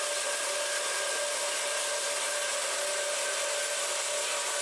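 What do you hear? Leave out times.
Horizontal cutoff bandsaw running and cutting through square bar stock, a steady whirring hiss with a few held tones, one of which slowly drops in pitch.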